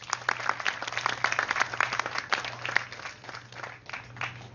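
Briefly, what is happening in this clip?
Audience applauding a finished speech.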